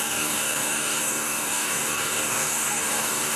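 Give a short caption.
Milling machine running with a small end mill cutting a slot along a threaded steel spindle: a steady motor and spindle hum with a high cutting whine. This is a light side pass taking about a thousandth off the groove wall to bring it to width.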